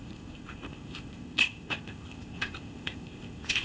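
Close-miked eating sounds: chewing with many small wet mouth clicks, a sharper smack about one and a half seconds in and another near the end.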